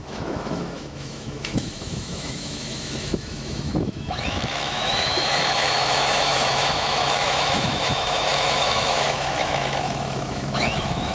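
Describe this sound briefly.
Electric fillet knife running, its motor buzzing steadily as the serrated blade saws through black grouper flesh.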